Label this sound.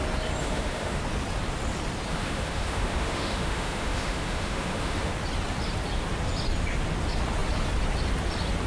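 sea ambience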